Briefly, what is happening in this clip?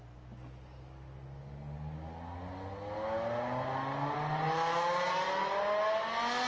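BMW M5 E60's 5.0-litre S85 V10 starts at a low, steady note.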